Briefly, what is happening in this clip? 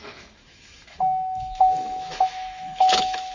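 A few knocks and thumps as someone gets into the pickup's cab.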